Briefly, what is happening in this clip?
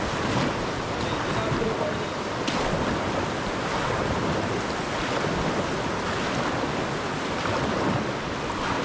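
Steady rushing of river water around a raft on the Güejar River.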